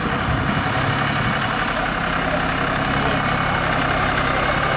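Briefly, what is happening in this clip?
Small farm tractor's engine running steadily as it pulls a loaded trailer, growing slowly louder as it comes closer.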